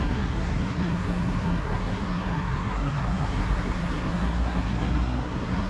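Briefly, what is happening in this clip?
Steady road traffic noise, a continuous low rumble with a hiss over it.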